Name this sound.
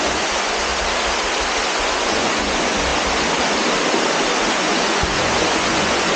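stream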